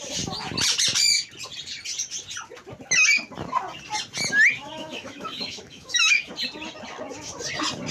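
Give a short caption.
Alexandrine parakeet calling.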